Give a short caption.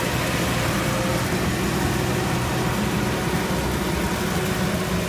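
John Deere 260 skid steer's diesel engine running steadily as the loader is driven around.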